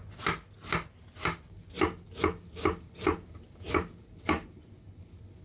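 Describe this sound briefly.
Chef's knife chopping peeled green apples into small cubes on a wooden cutting board.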